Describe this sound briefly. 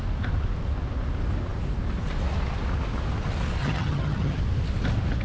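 Steady low rumble and wind buffeting on a car-mounted microphone outside the car, with tyre noise from driving on wet, slushy streets.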